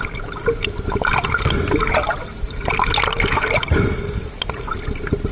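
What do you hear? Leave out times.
Underwater sound picked up by a snorkeler's camera: irregular clicks and knocks over a faint water hiss.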